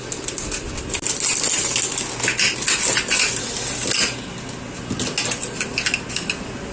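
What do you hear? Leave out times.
Scattered light clicks, taps and rustles of small objects being handled.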